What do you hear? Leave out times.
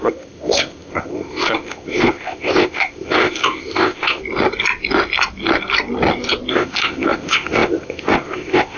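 Close-miked eating.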